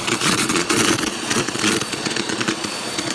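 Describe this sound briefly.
Vacuum cleaner running steadily with its motor whine, sucking up shredded tissue paper from carpet.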